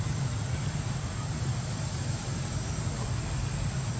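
Steady low outdoor rumble with a thin, steady high tone over it; no animal calls stand out.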